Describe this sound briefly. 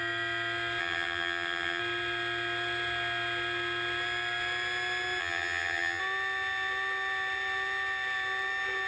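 ParkZone Icon A5's electric motor and propeller running at throttle, heard from the onboard camera as a steady high whine with several overtones.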